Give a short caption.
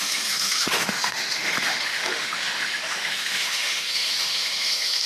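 Kitchen tap running into a stainless steel sink.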